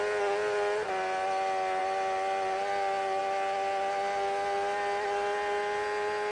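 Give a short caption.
Motorcycle engine running at steady high revs.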